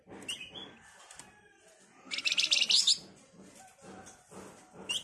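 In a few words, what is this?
songbird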